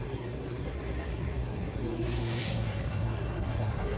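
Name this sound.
train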